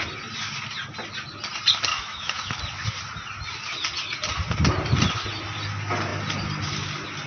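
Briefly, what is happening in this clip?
Small birds flapping and scrabbling against a wire cage, with many sharp clicks of wings and feet striking the wire, as they fight through the bars. A steady low hum runs underneath.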